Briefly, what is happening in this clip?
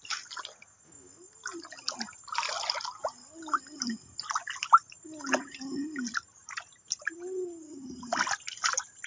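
Shallow stream water trickling, with irregular small splashes and drips as a hand gropes among the stones under the water.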